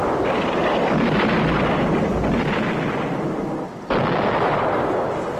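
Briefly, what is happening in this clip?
A destroyer's 5-inch naval guns firing a shore-bombardment barrage.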